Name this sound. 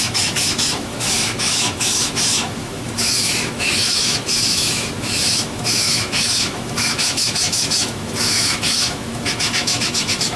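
paint applicator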